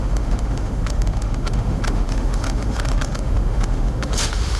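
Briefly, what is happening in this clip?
Rumbling wind and road noise from a vehicle driving through a snowstorm, with scattered sharp clicks.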